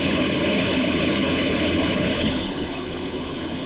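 Steady rushing noise with a low hum underneath, which turns duller about two and a half seconds in.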